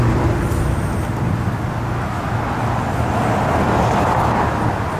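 Street traffic noise, with a vehicle going past and swelling louder about four seconds in, then fading.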